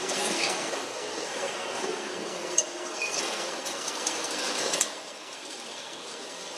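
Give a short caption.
Radio-controlled model tipper truck driving slowly, its drive motor and gears whirring and clattering with a few sharp ticks.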